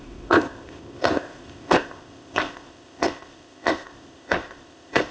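A wooden club striking the back of a froe blade, driving it down into a birch log to split it. The strikes come as about nine even knocks, roughly one and a half a second.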